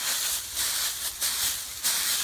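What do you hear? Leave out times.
Dry fallen leaves rustling and crunching loudly as a leaf pile is dug into and flung about by hand, in quick repeated rushes.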